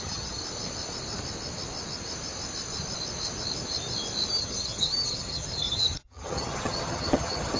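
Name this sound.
insects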